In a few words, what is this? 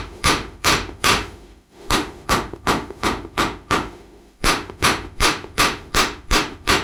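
hammer on anvil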